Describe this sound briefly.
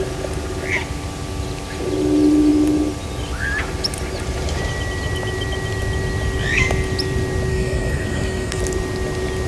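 Bush waterhole ambience: scattered short bird calls and chirps over a steady background.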